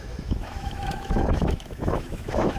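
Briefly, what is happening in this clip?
On-One Codeine hardtail mountain bike riding down a rough dirt and rock trail, its tyres rolling and the bike rattling.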